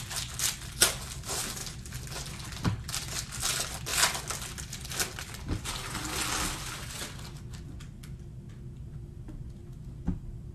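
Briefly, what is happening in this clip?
Trading-card pack wrappers crinkling and being torn open by hand.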